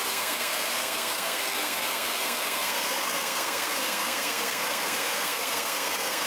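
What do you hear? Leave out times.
Sliced onions frying in hot oil and spices in a cooking pot, giving a steady sizzling hiss.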